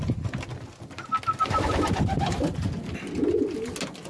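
Homing pigeons feeding at a wooden trough, beaks tapping and clicking on the grain and wood, with pigeons cooing in the loft. A brief high, rapidly pulsing peep sounds about a second in.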